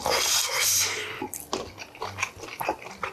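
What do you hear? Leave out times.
Close-up chewing and biting of steamed and braised stingray with rice: wet mouth sounds and many small clicks and crunches.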